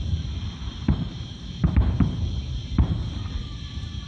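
Distant fireworks going off: five sharp bangs, three of them close together around two seconds in, and a last one about a second later.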